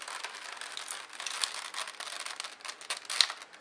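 Clear plastic clamshell packaging being pried open by hand: continuous crinkling and crackling of the thin plastic, with a louder sharp crack near the end.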